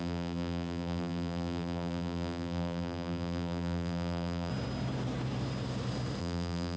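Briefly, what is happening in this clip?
Ford V8 engine of a Zenith CH801 bush plane heard from inside the cockpit in flight, a steady drone with propeller and wind noise.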